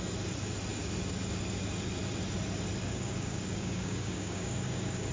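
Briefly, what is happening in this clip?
Steady low drone of airport apron machinery around a parked jet airliner: a continuous hum with a deep tone and its octave, unchanging throughout.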